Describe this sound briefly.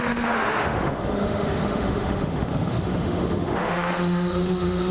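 Spider Quad quadcopter's electric motors and propellers whining at a steady pitch that shifts as the throttle changes, heard from the onboard camera, with several rushes of wind noise on the microphone.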